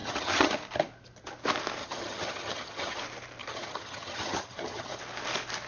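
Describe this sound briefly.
Kraft packing paper crinkling and rustling as it is tucked around items in a cardboard shipping box.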